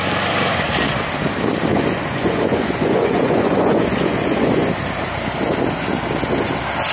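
Volkswagen T3 van engine running at low revs during a slow turning manoeuvre, a little louder about three seconds in.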